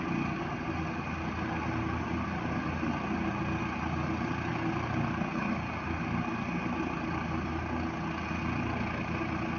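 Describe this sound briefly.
Helicopter idling on the ground: its turbine engines run steadily, with a constant high whine over a dense low engine rumble.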